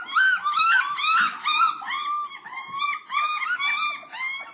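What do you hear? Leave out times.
A litter of Chinook puppies, not yet three weeks old, whining and squealing together in many short overlapping high-pitched cries.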